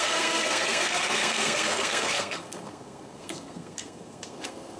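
Cordless drill-driver running for about two seconds on a camshaft bearing-cap bolt on the cylinder head of a 1.0 EcoBoost three-cylinder engine, followed by a few faint clicks of tools and parts.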